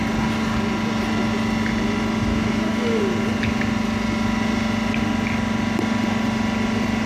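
Steady low mechanical hum with faint voices in the background. A single sharp click about six seconds in, and a smaller tick about a second before it.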